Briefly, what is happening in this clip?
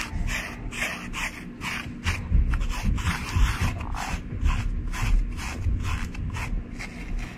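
Fingers pressing and rubbing glitter into a sheet of slime: a run of irregular sticky crackles and small pops with soft low squishes.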